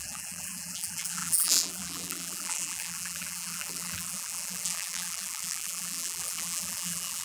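Chegodi rings of rice-flour and poha dough deep-frying in hot oil in an aluminium pan: a steady sizzle and crackle of bubbling oil, with a brief louder burst about one and a half seconds in.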